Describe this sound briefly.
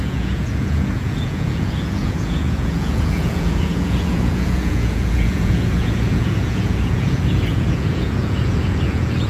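Outdoor park ambience: a steady low rumble with scattered short bird chirps over it.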